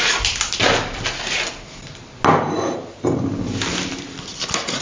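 Ceramic plates and ration packets handled on a wooden table, with a sharp knock about two and a half seconds in as a plate is set down.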